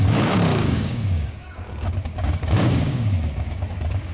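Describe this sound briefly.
Rock bouncer buggy's engine revving hard in bursts as it climbs a steep hill.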